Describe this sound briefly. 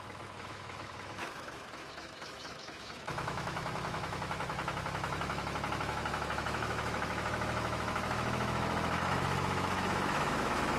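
Tractor engine sound running steadily with a knock.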